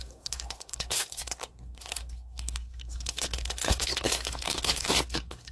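Foil wrapper of a One Piece Card Game booster pack crinkling and tearing open by hand, in a run of irregular crackles. It is densest and loudest between about three and a half and five seconds in.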